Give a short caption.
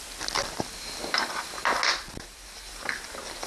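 Scattered clicks and knocks of small bolts, hardware and hand tools being handled against a trolling motor mounting plate on a fiberglass boat bow.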